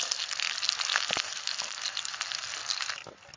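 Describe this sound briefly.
Battered tempura deep-frying in hot oil in a small camping pot: a steady sizzling hiss with bubbling and crackles.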